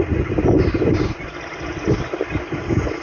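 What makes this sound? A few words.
wind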